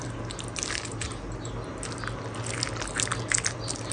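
Silicone spatula stirring grated carrots into thick yogurt in a bowl: faint wet squelching with small scattered scraping clicks.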